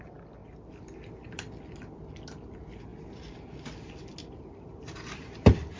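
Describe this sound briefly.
Domestic cat crunching dry kibble from its bowl.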